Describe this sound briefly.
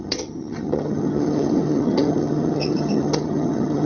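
Hand hammer striking a spring fuller that pinches a red-hot 24 mm round steel bar on the anvil, in quick runs of ringing blows with short pauses between. Between the runs a steady low rumble swells up and is as loud as the blows.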